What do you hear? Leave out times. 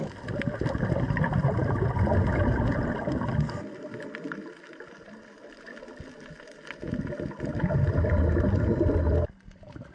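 Underwater scuba sound.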